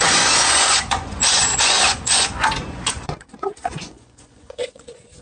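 Ratchet wrench clicking in quick bursts during the first few seconds, then a few light metallic clicks and knocks.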